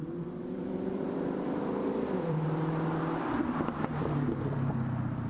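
Jaguar F-Type sports car's engine as the car drives by, its note steady at first, then dropping in pitch about halfway through and holding lower.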